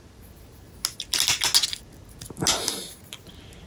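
A quick run of light, sharp plastic clicks and taps about a second in, then two more single clicks near the end, from the paintbrush and small plastic model wagon being handled at the workbench.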